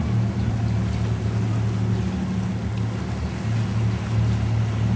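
Boat engine running with a steady low drone, over a rush of wind and water.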